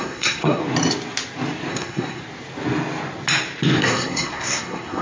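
A kitchen utensil knocking and scraping on a hard surface while the cooling jaggery mixture for chikki is spread out, with a few sharp clinks; the loudest two come close together a little past the middle.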